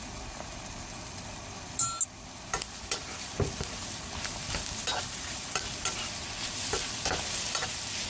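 Food frying in a pan: after a steady hum, two sharp metallic clinks come just before two seconds in, then a high sizzle builds, spattered with irregular pops and crackles.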